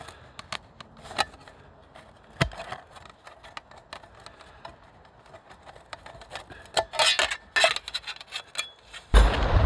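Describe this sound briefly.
Light metal clicks, taps and scrapes of a folding black metal panel with wire legs being handled and fitted together.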